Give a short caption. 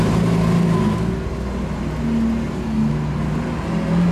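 Lamborghini Sián FKP 37's V12 engine idling.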